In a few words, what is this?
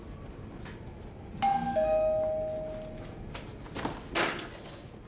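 doorbell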